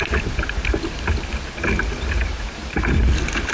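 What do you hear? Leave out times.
Choppy water lapping and slapping irregularly against the hull of a plastic sit-on-top fishing kayak, over a low rumble of wind.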